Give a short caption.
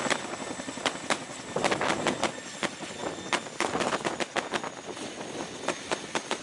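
Helicopter running close by: a steady high turbine whine over a broad rush of rotor and engine noise.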